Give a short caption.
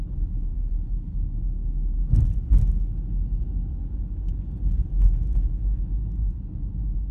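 A car being driven, heard from inside the cabin: a steady low rumble of engine and road noise, with a few brief clicks or knocks now and then.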